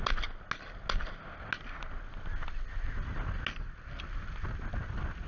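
A volley of shotgun shots at a flock of snow geese: four sharp reports in quick succession over the first two seconds, then one more about three and a half seconds in.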